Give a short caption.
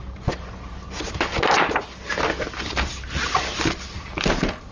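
Pages of a large hardback atlas being flipped in quick succession, each turn a short flick. This gives way to louder paper rustling and knocks as the book is closed and moved.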